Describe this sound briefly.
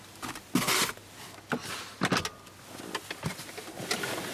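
Handling noise at the car's open glove compartment.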